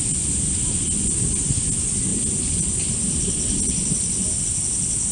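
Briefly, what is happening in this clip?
Low, buffeting rumble of wind on the microphone, with a steady high drone of insects such as crickets behind it.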